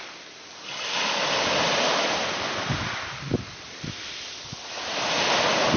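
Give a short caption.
Small sea waves breaking on a pebble beach and washing back.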